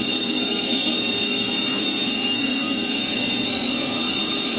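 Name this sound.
central vacuum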